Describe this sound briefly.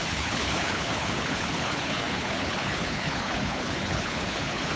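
Sea surf breaking on the rocks at the foot of a cliff, a steady wash, mixed with wind.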